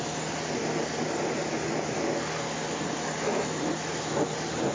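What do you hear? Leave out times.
Kränzle pressure washer spraying through a 25-degree tip onto a muddy tire and wheel well: a steady loud hiss of the water jet and spatter, with the pump's steady hum underneath, for a pre-rinse of the wheel.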